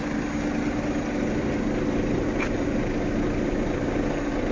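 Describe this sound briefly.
Iveco Stralis truck's diesel engine idling steadily.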